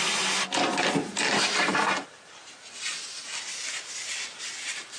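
Power tools running at a metal lathe fitted with a trim router, cutting threads on a wooden broom-handle dowel, with a cordless drill revving up and down in several short bursts. The tool noise stops about two seconds in, leaving only faint handling sounds.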